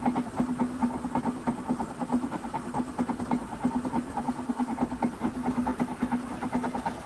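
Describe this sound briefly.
Belt-driven motor, flywheel and alternator rig running together with a surface water pump: a steady machine hum with a fast fine rattle, mixed with the rush of water gushing from the pump's outlet.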